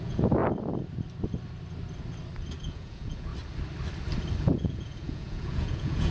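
1967 Chevrolet C50 grain truck's gasoline engine running steadily as the truck drives, with gusts of wind buffeting the microphone, strongest near the end.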